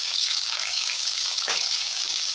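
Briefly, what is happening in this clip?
Chopped onions sizzling in hot oil with cumin seeds in a kadhai, a steady hiss, while a spatula stirs them with irregular scraping strokes against the pan.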